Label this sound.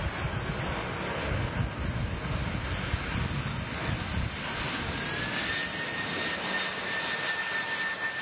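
jet airliner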